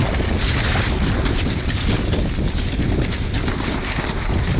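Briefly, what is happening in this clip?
Wind buffeting the microphone over the rumble and rattle of a mountain bike riding fast down a rough, wet trail.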